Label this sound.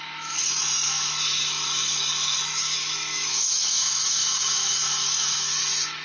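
wood lathe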